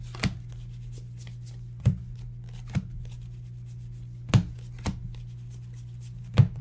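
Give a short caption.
A stack of trading cards being leafed through by hand, each card moved to the back of the stack with a sharp snap.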